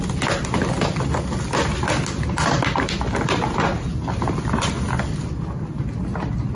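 Baking soda pouring out of a plastic resealable bag into a pot, the bag crinkling and crackling in irregular sharp clicks as it is tipped and shaken. The crackling settles to a quieter, steadier pour for the last second or two.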